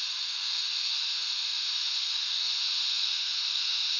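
A TIG welding arc running off car batteries burns with a quiet, steady hiss, mixed with the shielding gas flowing out of the torch. No welder fan or transformer is running.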